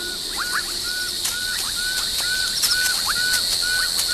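Night-time African bush ambience: a steady high chirring of insects with a small animal's short, slightly falling call repeated about three times a second.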